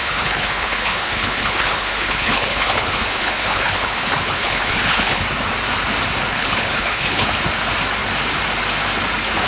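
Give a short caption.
Motorboat cruising across a lake: a steady engine drone mixed with the rush of water along the hull, unbroken throughout.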